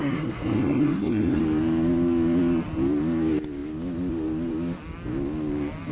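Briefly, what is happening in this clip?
Off-road motorcycle engine heard close up through a helmet camera, revving up and down over and over as the rider works the throttle and gears at racing pace.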